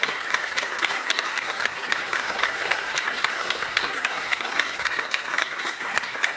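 Audience applauding, many hands clapping in a steady, dense patter.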